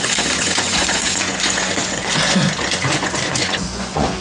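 Milk gushing and gurgling down a beer bong as it is chugged, with the flow dying away about three and a half seconds in. A single thump comes near the end.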